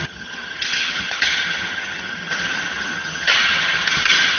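Ice skate blades scraping and carving on rink ice in surges, with a few sharp clacks of sticks and puck around the net, the loudest a little after four seconds.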